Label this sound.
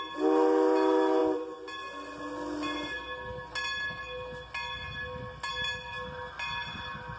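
steam whistle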